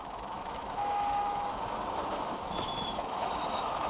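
Steady road and engine noise heard from inside a car in traffic, with a short steady tone sounding about half a second in.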